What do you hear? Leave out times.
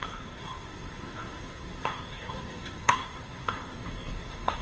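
Scattered sharp pocks of pickleball paddles striking balls, coming at irregular intervals.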